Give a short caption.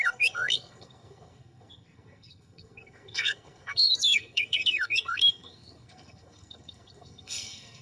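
Oriental magpie-robin singing in bursts.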